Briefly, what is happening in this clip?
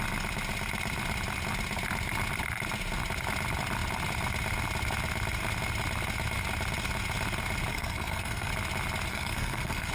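Small kart engine heard through an onboard camera mounted on the kart: idling steadily.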